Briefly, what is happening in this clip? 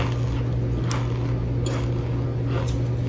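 Cornstarch sprinkling down onto a mound of powder.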